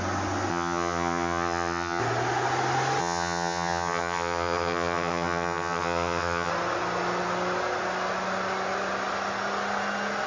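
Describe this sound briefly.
Mercedes diesel engine with a Holset turbo, swapped into a 1988 Land Rover Ninety, pulling at full load on a rolling-road dyno. The engine note climbs steadily as the revs rise.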